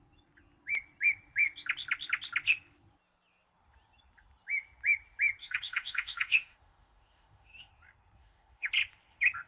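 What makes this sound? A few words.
songbird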